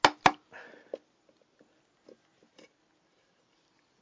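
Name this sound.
mallet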